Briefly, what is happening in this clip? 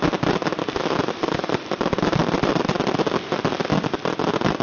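A rapid fireworks barrage: many bursts and crackles firing so close together that they run into one another with no pause.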